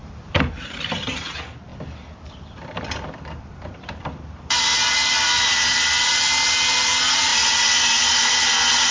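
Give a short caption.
Circular saw ripping a strip off a sheet of 3/4-inch plywood.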